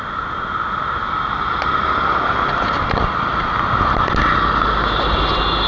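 Small drone's propellers humming steadily and growing slightly louder, with a handful of sharp clicks or knocks in the middle.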